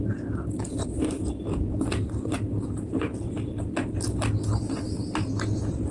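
Close-miked chewing and wet mouth sounds of a person eating curry and rice by hand: irregular sharp smacks and clicks over a steady low hum.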